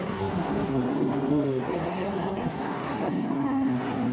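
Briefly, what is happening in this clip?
Two-stroke jet ski engines running, their whine rising and falling in pitch with the throttle.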